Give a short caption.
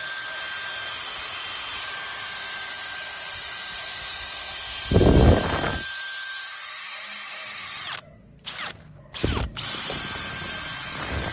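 Makita XPH12 18V brushless cordless hammer driver-drill running free with no load: a steady whine from the motor and gearbox.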